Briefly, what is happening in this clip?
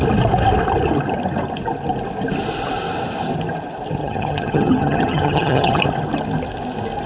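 Scuba regulator breathing heard underwater through a camera housing.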